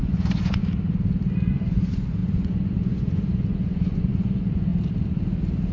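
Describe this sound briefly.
A steady low hum that runs without change.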